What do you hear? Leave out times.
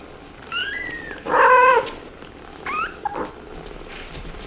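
Scottish Fold–British Shorthair kittens mewing: about six short high calls that bend up and down in pitch.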